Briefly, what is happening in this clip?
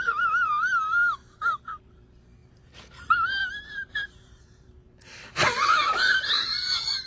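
Several high-pitched, wavering wheezing vocal sounds in separate bursts.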